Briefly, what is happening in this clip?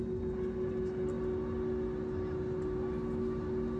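Steady drone of an Airbus A320neo's running jet engines heard inside the cabin, with a couple of sustained tones.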